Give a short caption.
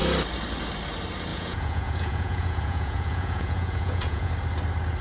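Norwood LumberPro HD36 portable bandsaw sawmill running, its gas engine giving a steady note while the band blade saws through a dry white pine log.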